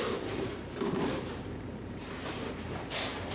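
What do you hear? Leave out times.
Cardboard box and packing being handled: several short rustles and scrapes as the flaps and a cardboard insert are moved.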